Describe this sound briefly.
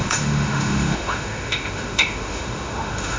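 A mains plug pushed into a power strip.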